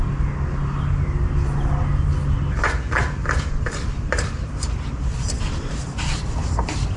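Light irregular clicks and rubbing of hands working a new oil filter onto the Kohler engine's filter mount, over a low steady hum; the clicks start about two and a half seconds in.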